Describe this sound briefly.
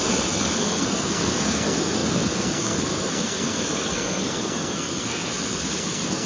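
Wind gusting against the microphone over a steady rush of sea and surf.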